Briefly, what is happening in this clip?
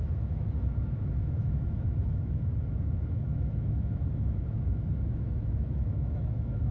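Steady low rumble of the Shanghai Transrapid maglev train heard inside the passenger car while it cruises at its top speed of about 430 km/h, with a faint steady whine above the rumble.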